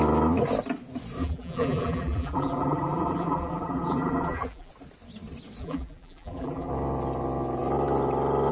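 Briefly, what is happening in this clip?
Dogs growling low and continuously at each other over their food, a warning of a fight at the feeding bucket.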